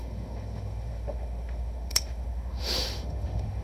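Scissors snipping a small strawberry runner stem: one sharp click about two seconds in, over a steady low rumble, followed about a second later by a short soft hiss.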